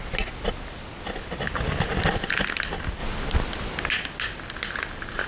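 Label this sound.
handling noise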